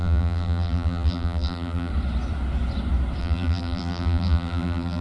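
Distant NSW 48 class diesel locomotives running with a steady low rumble at the head of a stationary grain train. Birds chirp briefly over it.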